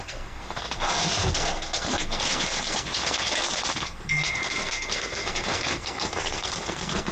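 Plastic packages of soft swimbaits being rummaged through and handled, a quiet run of crinkling and small clicks.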